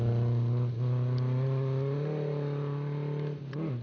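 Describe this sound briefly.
Rally cars driven hard along a wet gravel stage, their engines revving up and falling back through gear changes and lifts as they pass one after another.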